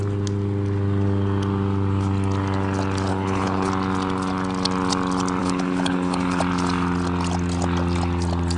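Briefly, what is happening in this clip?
A motor running with a steady low drone whose pitch sinks slightly, with scattered light clicks over it.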